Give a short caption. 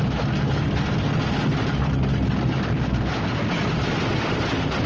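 Car engine running and tyre noise heard from inside the cabin while driving on a rough road, a steady hum and rumble.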